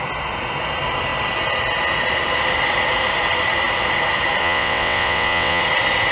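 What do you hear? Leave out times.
Hyundai NEXO fuel cell's air intake drawing air through a ribbed hose from a balloon: a steady airy hiss with a high whine.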